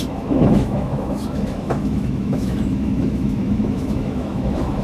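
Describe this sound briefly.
A moving passenger train heard from inside the carriage: a steady low rumble of the wheels running on the rails, with occasional sharp clicks and knocks.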